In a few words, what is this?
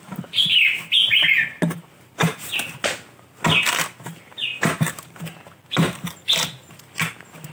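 chisel chopping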